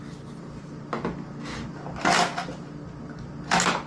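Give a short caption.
Old mobile phones pulled from a plastic caddy and set down one after another on a hard tabletop: a string of irregular clacks and knocks of plastic and glass.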